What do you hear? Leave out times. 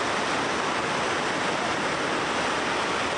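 Whitewater river rapids rushing over rocks in a loud, even noise of water.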